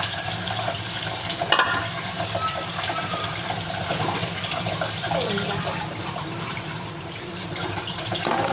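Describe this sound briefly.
Kitchen tap running steadily into the sink during hand dish-washing, with a few short clatters of dishes.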